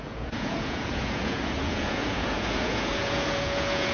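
Steady city street noise, a hiss like traffic on a wet road, that starts abruptly about half a second in. A steady mid-pitched hum joins it about three seconds in.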